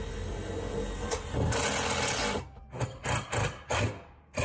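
Cordless drill driving roofing screws into steel roofing at the ridge cap: one run of about two and a half seconds, then several short bursts, about three a second, as the screws are seated.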